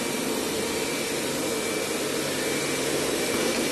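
Roborock S6 MaxV robot vacuum running steadily, a whooshing hiss with a thin high whine. Near the end come a couple of light knocks as it reaches the 2 cm threshold onto the laminate.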